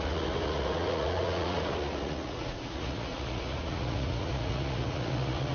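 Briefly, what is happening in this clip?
Bus engine running and road noise heard from inside a moving bus, the engine's low drone shifting in pitch a few times as it speeds up and slows.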